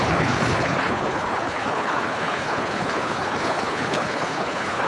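Surf washing on the beach: a steady, even rush of waves.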